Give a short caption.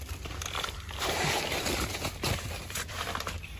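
Rustling and scraping of a person crawling across a dirt crawl-space floor, with scattered sharp clicks and knocks.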